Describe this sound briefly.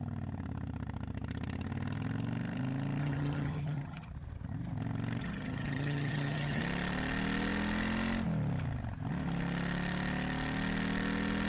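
Motorcycle engine pulling away and accelerating through the gears: its pitch climbs in each gear and drops sharply at four gear changes.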